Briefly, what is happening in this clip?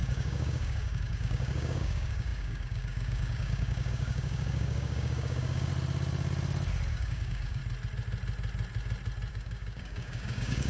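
Predator 670 cc V-twin engine idling steadily at a lowered idle speed, made possible by the removal of its compression release mechanism.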